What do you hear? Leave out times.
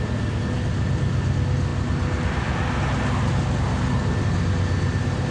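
Union Pacific freight train with diesel locomotives approaching and passing: a steady low engine drone that grows louder as the train nears.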